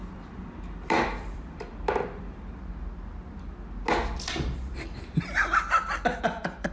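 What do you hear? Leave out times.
Carno wooden whack-a-mole cat toy clacking.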